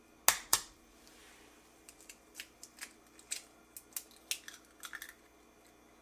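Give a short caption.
Eggshells cracking as eggs are opened onto a hot nonstick griddle plate.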